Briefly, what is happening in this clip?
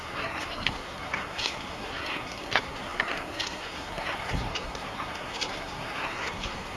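Small ripples lapping against a kayak's hull: many short, irregular splashes and trickles over a steady low rush of wind and water, with a couple of dull knocks.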